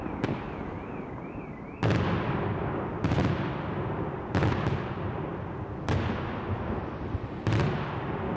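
Daylight fireworks shells bursting overhead, one sharp bang about every one and a half seconds, each trailing off in a rolling rumble.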